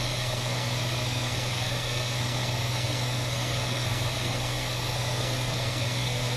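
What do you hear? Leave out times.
Beriev Be-103 amphibian's twin piston engines and propellers running in steady flight, a constant low drone with a heavy rush of wind over the outside-mounted microphone.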